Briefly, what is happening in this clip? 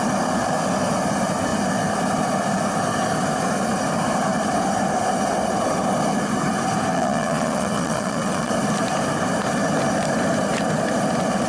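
Homemade waste-oil burner, fed waste oil and propane with blown air, firing into a barrel furnace.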